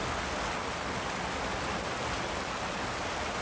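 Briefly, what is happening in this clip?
Steady rush of water pouring over a canal weir.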